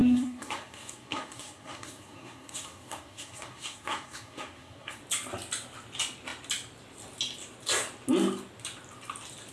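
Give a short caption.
Close-up eating sounds of fried chicken and rice eaten by hand: a steady run of small crunches, clicks and wet lip smacks.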